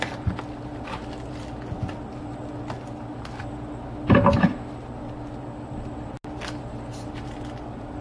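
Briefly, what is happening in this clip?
Kitchen handling sounds: a plastic food package being opened and items knocked down on the counter, with scattered clicks and two sharp knocks.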